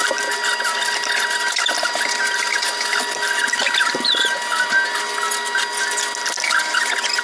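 Hot tip of a wood-burning pen crackling and scratching as it burns into a wooden board, an irregular run of small clicks and tiny squeaks over a faint steady tone, a little louder near the end.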